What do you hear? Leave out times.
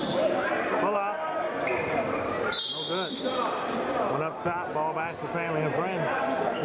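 Live basketball in a gymnasium: a ball bouncing on the hardwood court, with short knocks throughout and a steady mix of players' and spectators' voices echoing in the large hall.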